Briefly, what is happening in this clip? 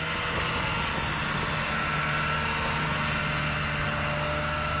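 Snowmobile engine running at a steady speed while towing a loaded gear sled across snow, its even hum mixed with the rushing noise of the track and snow.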